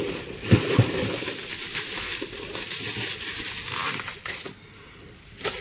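Packaging rustling and crinkling as an item is handled and unwrapped from a box. The rustle runs almost without a break, with a couple of light knocks a little over half a second in and a short lull about four and a half seconds in.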